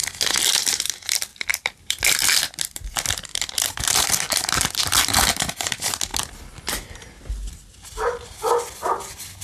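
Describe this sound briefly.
Foil trading-card booster pack wrapper crinkling and being torn open.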